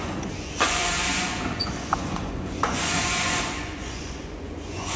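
Bottle cartoning machine being jogged in short runs: its drive and folding mechanism run with a hiss and a faint whine for a second or two at a time, stopping and starting again several times. A short click comes midway.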